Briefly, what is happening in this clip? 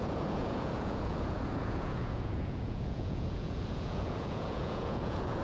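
Wind buffeting the microphone over the steady wash of surf breaking on the beach, with slow swells as waves come in.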